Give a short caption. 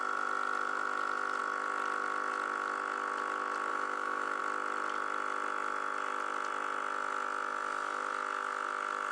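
Capsule coffee machine (Nescafé Dolce Gusto type) brewing a cup: its pump running with a loud, steady hum and whine while coffee streams into the cup.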